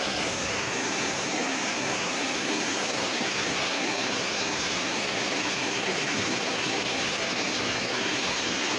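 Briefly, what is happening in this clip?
Steady rush of a fast-flowing river, an even roar of water without a break.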